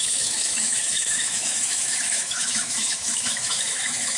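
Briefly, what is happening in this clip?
A tap running a steady stream into a bathroom sink, the water splashing on the basin and draining away.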